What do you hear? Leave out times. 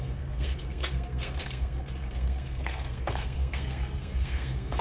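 Red plastic spatula stirring and scraping rice around a small electric cooking pot while fried rice is mixed: irregular light scrapes and taps over a steady low hum.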